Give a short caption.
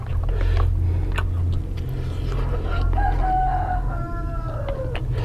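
Close-miked eating sounds: fingers picking apart and squelching spicy fried tilapia and rice, with small wet clicks and chewing.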